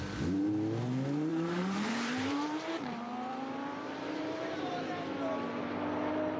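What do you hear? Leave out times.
Audi R8 V10 Plus (5.2-litre V10) and Porsche 991 Turbo S (twin-turbo flat-six) held at steady revs on the drag-strip start line.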